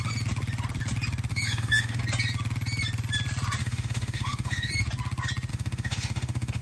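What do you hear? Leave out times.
ATV engine running steadily at low speed while it tows a hay unroller that is unrolling a round bale.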